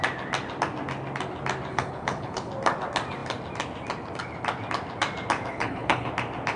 Reuterstrasse: Balcony Recordings of Public Actions - Public Clapping Day 04
Same procedure as every day.
Deutschland, 24 March 2020, 19:00